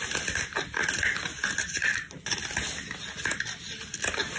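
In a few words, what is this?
crackling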